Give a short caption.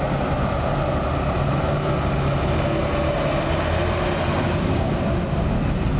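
Diesel locomotive engine running with a steady low rumble as the locomotive creeps forward at shunting speed, hauling a train of container flatcars.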